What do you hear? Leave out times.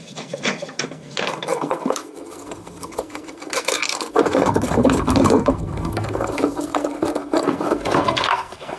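Hand tools and plastic and rubber intake parts clicking, rattling and rubbing as the stock air intake is taken off a Nissan 240SX, in a string of short cuts with abrupt changes in sound.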